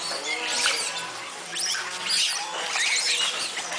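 A troop of macaques squealing and chirping, many short high squeaks overlapping and sliding up and down in pitch.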